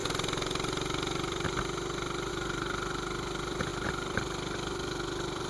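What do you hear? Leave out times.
Mini bike's 212cc single-cylinder four-stroke engine running under way, with an exhaust pipe fitted.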